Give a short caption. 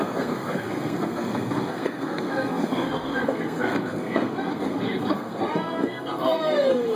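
Excursion train rolling across a trestle.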